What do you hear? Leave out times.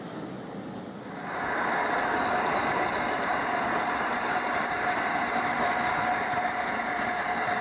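Steam trains running, in three shots. First a small steam tank engine sandwiched between two auto-coaches passes.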